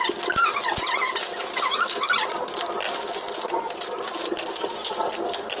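Scissors cutting open a plastic mailer bag and taped cardboard packaging: a run of sharp snips and crackles, with short squeaks from the plastic in the first couple of seconds.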